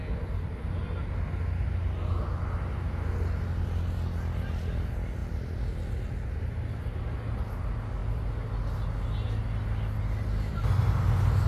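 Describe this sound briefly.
Outdoor football-pitch ambience.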